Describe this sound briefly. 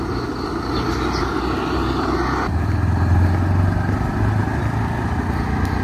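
Rural outdoor ambience with an insect chirping high and evenly over a low rumble.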